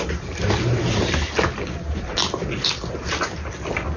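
Close-up eating sounds of people chewing and biting chicken drumsticks: quiet wet chewing, with a few sharp mouth clicks and smacks.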